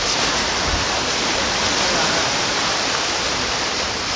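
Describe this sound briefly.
Sea waves washing steadily against a rocky shore, a continuous hiss of surf.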